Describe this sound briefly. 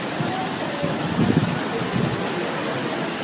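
Hail and heavy rain falling, a steady dense hiss.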